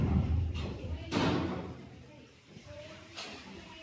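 Indistinct talking, with a heavy thump at the very start and a second sharp knock about one and a half seconds in.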